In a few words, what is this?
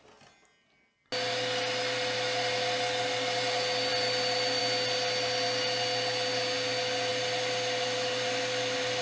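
hand plane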